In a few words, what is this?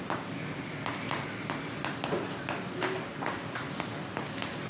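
clicks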